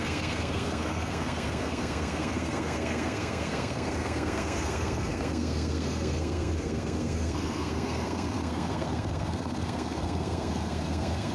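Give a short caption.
Helicopter running close by: a loud, steady low drone from its rotor and engine.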